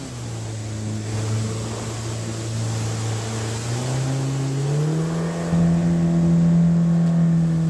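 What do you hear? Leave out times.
Mercury outboard jet motor driving a jon boat up a shallow creek.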